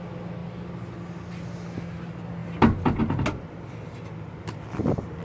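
A 2010 Ford F-250's rear fold-out plastic load floor and seat cushion being folded back: a loud cluster of clunks and rattles about three seconds in and a smaller knock about two seconds later, over a steady low hum in the cab.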